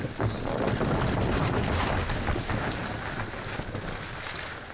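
Mountain bike rolling over rock and leaf-covered dirt: tyres crunching, with scattered knocks and rattles from the bike, loudest in the first half and fading away near the end.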